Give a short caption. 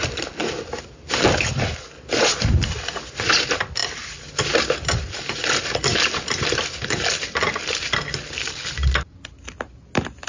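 Inflated tofu-dreg slime under a crystal-slime skin, pressed and squeezed by hand, crackling with many small pops.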